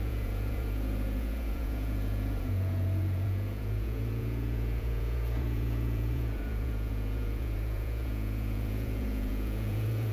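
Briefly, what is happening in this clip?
Kubota engine of a TZ-4K-14 compact tractor running steadily under load while it drags a land plane through sand.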